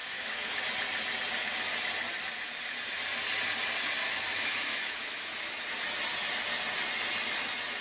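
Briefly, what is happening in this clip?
Band sawmill blade cutting through a teak log.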